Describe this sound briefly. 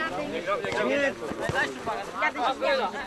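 Men's voices calling and talking across a football pitch.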